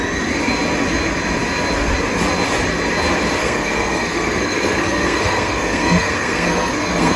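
Vacuum cleaner running steadily with a high whine over its rushing noise, switched off near the end so its motor starts to wind down.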